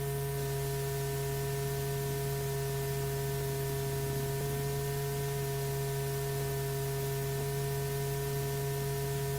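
Steady electrical hum with a few faint higher steady tones over soft hiss: the background noise of an old film soundtrack between lines of narration.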